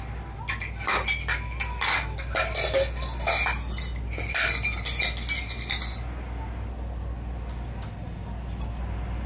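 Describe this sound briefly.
A metal spoon clinking, tapping and scraping against a steel tumbler and a bowl in a rapid, irregular run of clinks.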